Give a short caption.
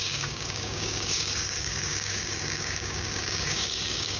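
Salmon fillets sizzling in oil in a non-stick frying pan: a steady frying hiss, with a few light knocks of a spatula against the pan as the fillets are turned. A steady low hum runs underneath.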